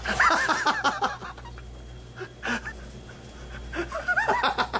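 A person laughing in short bursts, once at the start and again about four seconds in, over a steady low hum, with a few light clicks in between.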